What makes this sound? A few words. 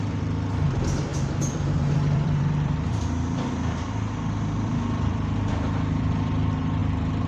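bus engine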